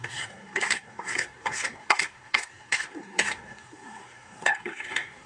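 Metal spoon scraping and clinking against a steel plate and the rim of a kadhai as ginger-garlic paste is knocked into the pan: a quick run of sharp scrapes and clinks, then two more near the end. Under them the onion and paste sizzle faintly in hot mustard oil.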